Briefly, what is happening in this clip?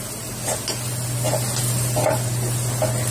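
Metal spatula knocking and scraping against a wok while stirring pork and sweet potato in a little broth: irregular sharp clinks.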